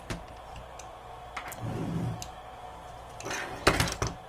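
Small plastic and metal clicks of a cassette deck's tape transport mechanism being handled and prodded with a small pick, a few scattered early on and a louder quick cluster of clicks just under four seconds in.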